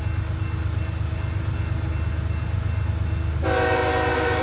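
Diesel freight locomotive approaching under load on an upgrade, a steady low engine rumble. About three and a half seconds in, its air horn sounds a chord of several notes and holds it.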